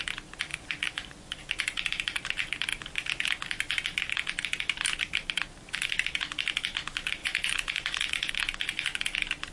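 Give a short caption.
Fast, continuous typing on a gasket-mounted Ginkgo65 mechanical keyboard with stock, broken-in Novelkey Cream linear switches, a polycarbonate plate, plate and case foam, and GMK ABS keycaps: a dense stream of keystrokes broken by a few brief pauses.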